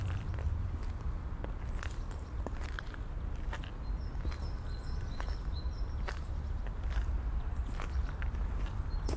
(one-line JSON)
{"title": "abandoned container terminal, Berlin - short walk, ambience", "date": "2013-01-05 12:50:00", "description": "short walk on a former container termina area. the place seems abandoned, rotten buildings, lots of debris and waste, somes traces of past usage. but it's weekend, so things may be different on a workday.\n(SD702, DPA4060)", "latitude": "52.52", "longitude": "13.47", "altitude": "44", "timezone": "Europe/Berlin"}